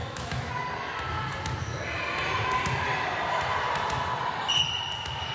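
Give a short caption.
Volleyballs being struck and bouncing on a gym floor: a string of sharp, irregular smacks, with voices echoing in the large hall.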